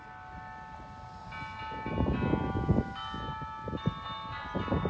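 Bells ringing a tune, each struck note ringing on and overlapping the next, with new notes joining about every second. Irregular bursts of low rumble come in partway through.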